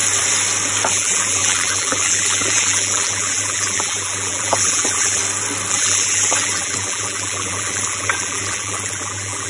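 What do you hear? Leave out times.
Cubed potatoes sizzling in hot oil in a kadai, stirred with a spatula that now and then knocks against the pan.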